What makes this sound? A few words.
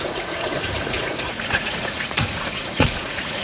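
digging tool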